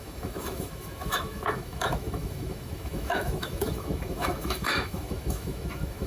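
A few faint clicks and light taps, spaced irregularly, the clearest about four and a half seconds in, from hands working a removable-bottom tart pan to push the tart free.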